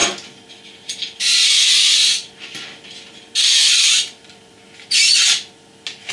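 Rubbing scrapes as a long, sleeved LED driver power-supply module is slid out of the LED striplight tube's housing, in three separate pulls. A sharp click comes right at the end.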